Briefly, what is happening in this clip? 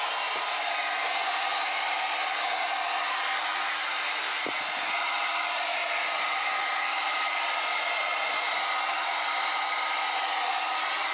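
Handheld hot-air blower running steadily, blowing over wet poured acrylic paint on a canvas: a continuous rush of air with a steady motor whine.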